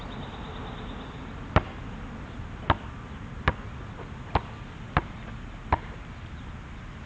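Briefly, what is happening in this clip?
A basketball bouncing on an outdoor asphalt court.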